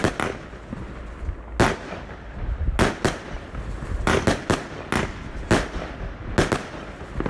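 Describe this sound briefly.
A consumer fireworks battery (cake), 'Lumberjack' from China Red, firing.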